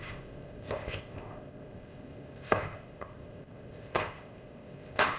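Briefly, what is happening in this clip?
Chef's knife chopping tomatoes on a wooden cutting board.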